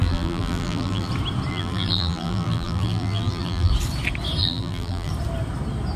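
Birds chirping from the scrub woodland: many short, high calls in quick succession, over a steady low rumble.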